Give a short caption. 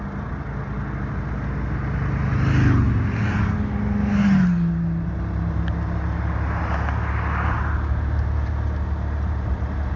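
Engine of a motor vehicle running steadily at low speed, with road and wind noise.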